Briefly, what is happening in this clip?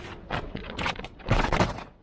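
Metal hive tool prying and scraping at the wooden frames and hive body of an open beehive: an uneven run of clicks, knocks and scrapes.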